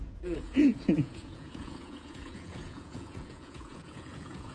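Water from a garden hose pouring steadily into a plastic tub. A voice sounds briefly about a second in.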